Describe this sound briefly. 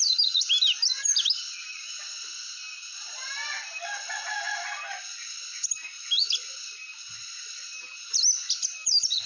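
White-eye (pleci) singing: three long runs of rapid, high twittering chirps.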